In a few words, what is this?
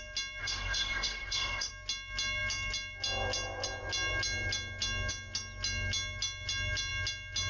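train horn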